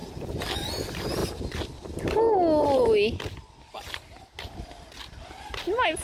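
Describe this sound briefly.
Radio-controlled monster truck's motor whining as it drives.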